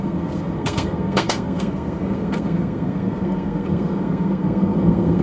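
Steady hum of an airliner cabin's air conditioning at the gate, with a thin whine running through it. A few sharp clicks about a second in.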